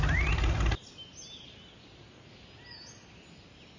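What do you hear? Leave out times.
Steady tractor-like engine running sound for the toy tractor, strong in the low end.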